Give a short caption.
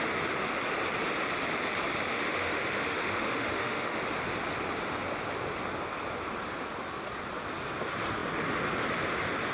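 Sea surf breaking and washing over rocks along a rocky, pebbly shore.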